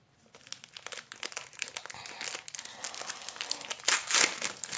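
Foil trading-card pack wrapper crinkling in the hands, a dense run of irregular crackles, loudest in a burst about four seconds in.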